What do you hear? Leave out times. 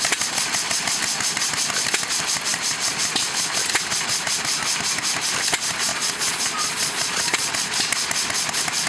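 John Deere hit-and-miss engine running, a quick even beat of sharp firing and valve knocks.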